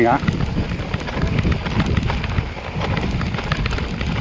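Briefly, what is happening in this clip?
Mountain bike descending a rough dirt singletrack: a continuous low rumble of tyres on dirt with frame and chain rattle and frequent sharp knocks over bumps and roots.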